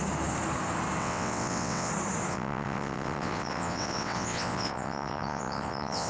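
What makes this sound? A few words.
spray can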